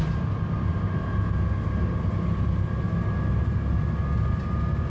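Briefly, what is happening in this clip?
Volvo B7TL double-decker bus under way, heard from inside the lower deck: its six-cylinder diesel runs with a steady low rumble and a constant high whine, and there are a few light rattles from the body.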